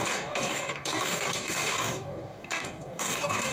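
Steel spoon stirring milk in a stainless steel bowl, clinking and scraping against the bowl's sides and bottom as powdered sugar is mixed in to dissolve. The strokes pause briefly about two seconds in and again about three seconds in.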